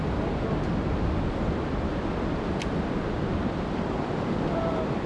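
Steady rush of river water running over a nearby rapid, with a single sharp click about two and a half seconds in.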